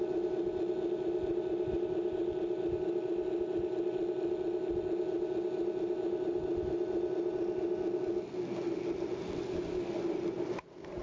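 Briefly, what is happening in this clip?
N scale model trains running on the layout.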